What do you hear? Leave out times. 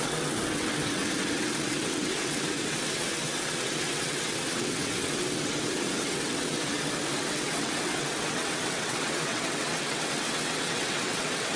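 Multi-blade granite block cutter's stack of large segmented circular saw blades cutting through a granite block under coolant water spray. A loud, steady grinding hiss.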